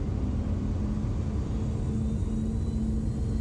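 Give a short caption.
Rolls-Royce BR715 turbofan of a Boeing 717 heard from inside the cabin right beside the engine: a steady, loud drone with a whine.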